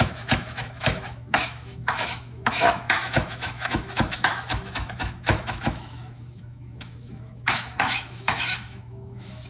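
Chef's knife mincing cilantro on a wooden end-grain cutting board: quick rhythmic chops, about three a second, that stop around five and a half seconds in, followed by a few longer strokes of the blade on the board later on.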